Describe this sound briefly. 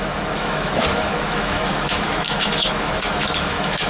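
Metal storeroom-function knob lockset clicking as it is twisted in the hands.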